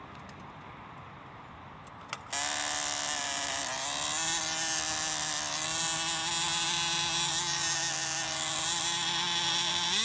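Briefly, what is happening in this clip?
Tiny 2.5 cc two-stroke engine of an F2A control-line speed model running flat out with a high-pitched, steady whine.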